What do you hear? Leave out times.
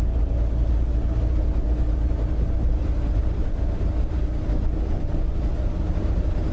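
Semi-truck's diesel engine and road noise heard inside the cab while cruising at highway speed: a steady, loud low rumble with an even engine hum over it.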